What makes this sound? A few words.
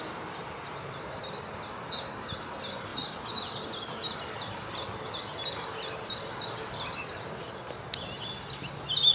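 songbird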